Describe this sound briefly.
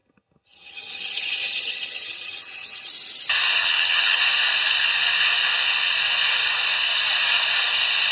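Hand sanding of an ash table leg spinning on a wood lathe.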